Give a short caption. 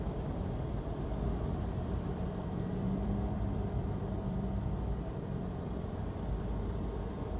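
SportCruiser light aircraft's Rotax 912 engine and propeller running steadily in the cockpit on final approach and through the landing.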